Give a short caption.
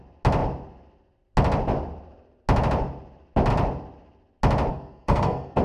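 HK416 rifle firing about seventeen single shots at an uneven pace, some in quick pairs and runs.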